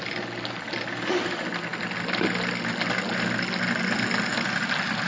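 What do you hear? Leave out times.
HO-scale model coal train of loaded hoppers rolling past, its wheels clicking and rattling steadily over the track.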